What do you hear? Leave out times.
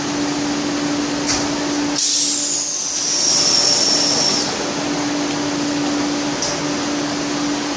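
Zürich S-Bahn double-deck train standing at the platform with its doors open: a steady hum.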